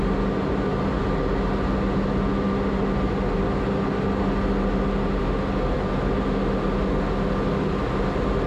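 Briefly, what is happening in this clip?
Steady drone of a large ship's engines and machinery heard on board, a constant low hum with a few fixed higher tones over an even rushing noise.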